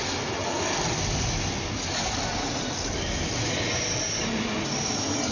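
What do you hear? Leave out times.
Soundtrack of a 3-D theme-park ride in which a giant ape fights dinosaurs, played loud around the tram: a continuous dense rumble with no breaks.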